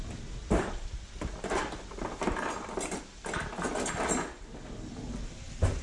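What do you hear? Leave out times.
Kitchen clatter.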